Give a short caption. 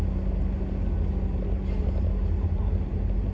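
Bus engine running and low road rumble inside a moving bus.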